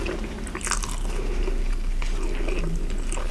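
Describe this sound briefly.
Close-miked biting and chewing of a flaky croissant filled with whipped cream, with many small crisp crackles from the pastry over soft wet mouth sounds.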